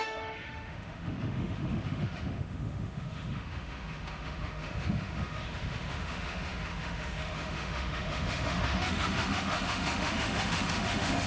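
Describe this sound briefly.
Two ALCO diesel locomotives in multiple (WDG-3A and WDM-3A, 16-cylinder ALCO 251 engines) passing under power: engines chugging hard and wheels clattering over rail joints.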